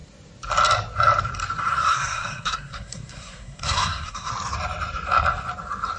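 Small plastic toy car rolled across a wooden cutting board, its wheels scraping and whirring on the wood in two runs.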